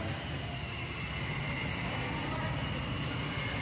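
Gas stove burner running under a pot of chicken soup: a steady hiss and rumble, with a faint, steady high tone.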